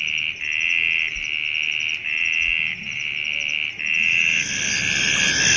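Night insects trilling: a high trill comes in repeated bursts of under a second, over a faster, higher pulsing chirp.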